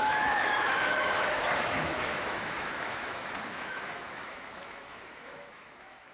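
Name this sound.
audience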